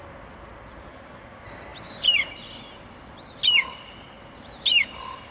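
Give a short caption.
Eagle calling.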